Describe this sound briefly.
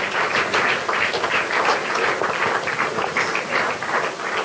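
A congregation clapping.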